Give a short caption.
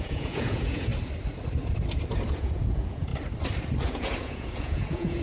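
Wind buffeting a phone's microphone outdoors: a low, uneven rumble with a few faint clicks.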